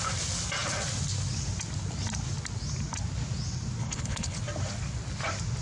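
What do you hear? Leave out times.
Dry leaves and grass rustling and crackling in scattered sharp clicks as a baby macaque picks through them and handles a dead leaf, over a steady low rumble.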